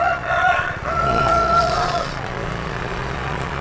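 A rooster crowing once: a short opening note, then one long held note that ends a little past two seconds in.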